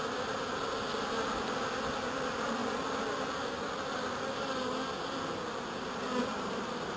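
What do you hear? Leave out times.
Honeybees buzzing at the hive entrances, a steady hum of many bees flying and crawling around the entrance reducer, with a few faint clicks.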